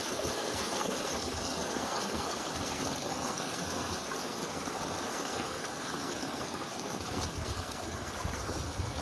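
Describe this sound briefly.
Water gushing steadily out of the open end of a steel pipeline onto bare earth.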